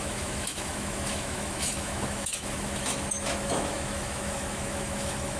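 Sawmill machinery running with a steady hum. Several sharp knocks and clanks between about a half and three and a half seconds in, as the log is levered around on the bandsaw carriage with a cant hook.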